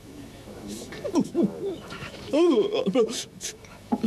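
A person's voice making short wordless vocal sounds with sweeping, rising and falling pitch, in two bursts about a second in and again after two and a half seconds.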